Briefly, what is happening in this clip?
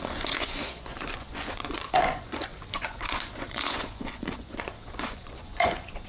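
Crisp golgappa (pani puri) shells being handled and bitten.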